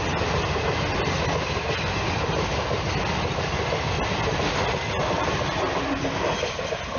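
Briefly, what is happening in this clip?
Passenger coaches of a long Indian Railways express rolling past, their wheels clattering over the rail joints in a steady clickety-clack.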